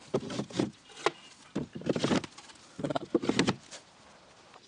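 Wooden drawers sliding into the openings of a solid-wood cabinet and knocking home, with wood scraping on wood in three short bursts and a sharp click between the first two.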